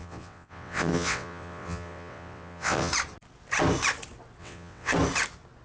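Electric T50 staple gun firing staples through woven lauhala matting into the ceiling: four sharp shots, spaced one to two seconds apart.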